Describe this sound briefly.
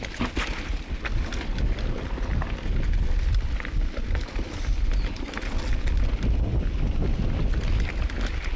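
Mountain bike riding fast down a dry dirt and stone singletrack: tyres crunching over the ground and the bike rattling, over a constant low rumble of wind and vibration on the action camera's microphone.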